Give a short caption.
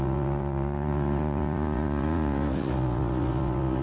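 Apollo RFZ 125cc pit bike's single-cylinder four-stroke engine running hard at high revs, its pitch dipping briefly a few times and coming straight back up.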